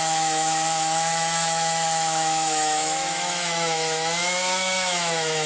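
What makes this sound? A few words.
chainsaw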